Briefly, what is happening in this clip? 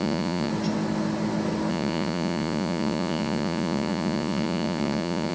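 Steady low mechanical hum, like a fan or motor running.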